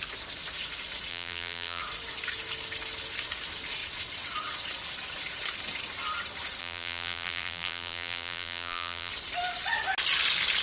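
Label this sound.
frying fish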